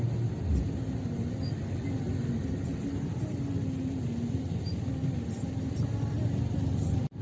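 Steady engine hum and road rumble of a moving vehicle, heard from inside it while driving. The sound cuts out for an instant about six and a half seconds in.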